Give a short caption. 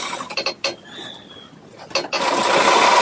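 Sewing machines running and stitching cloth.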